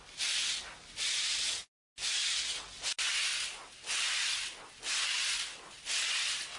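A broom sweeping the ground in steady swishing strokes, about one a second, with a brief silent gap about one and a half seconds in.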